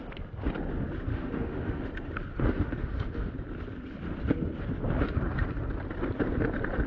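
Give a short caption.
Mountain bike riding fast down a rough trail: steady wind noise on the action camera's microphone, with frequent sharp clunks and rattles as the bike hits bumps.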